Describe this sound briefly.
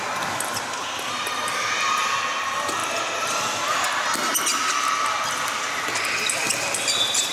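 A celluloid table tennis ball clicking back and forth in rallies, struck by rubber-faced paddles and bouncing on the table, over continuous voices and background noise in a large hall.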